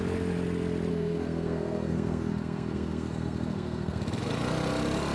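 Small motor scooter engine running steadily as the scooter rides away down the road, its note thinning slightly about three and a half seconds in.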